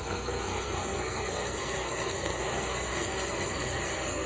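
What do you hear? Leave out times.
Handheld gas torch burning with a steady, unbroken hiss as its flame is played over a wooden axe handle to scorch it dark.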